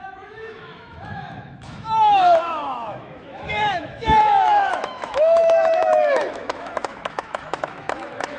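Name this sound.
sneaker squeaks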